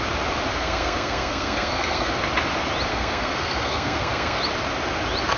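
Steady low outdoor rumble and hiss, with a small bird repeating short, rising chirps about every three-quarters of a second from about one and a half seconds in.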